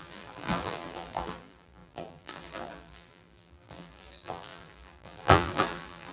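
Irregular knocks and rustling thuds in a small room, the loudest a sharp knock a little before the end.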